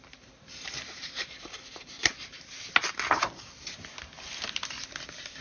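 Paper rustling and a few sharp snaps as a picture book's page is turned and smoothed flat by hand.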